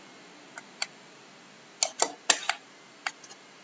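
Computer mouse clicking: about seven short sharp clicks, some in quick pairs like double-clicks, over a faint steady hiss.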